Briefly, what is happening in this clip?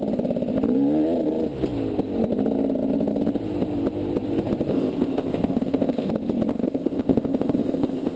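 Dirt bike engine running hard along a rough trail, the revs rising and falling again and again with the throttle. Short knocks and rattles from the bike over bumps run throughout.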